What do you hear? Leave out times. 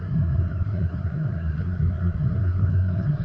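Steady low rumble of airflow and engines inside an Airbus A330-200's cockpit on final approach, with a couple of faint clicks.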